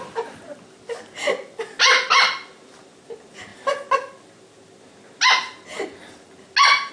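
King Charles Spaniel puppy play-barking at an adult spaniel with high-pitched yaps: two loud barks about one and a half seconds in, another a little past halfway, and two more near the end, with softer yips between.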